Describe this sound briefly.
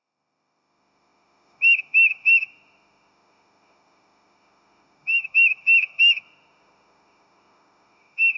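A songbird singing.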